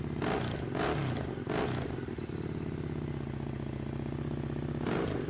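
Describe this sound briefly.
Harley-Davidson Street Rod 750's V-twin engine running loud through an aftermarket Iron Head exhaust, idling with three rounds of quick throttle blips.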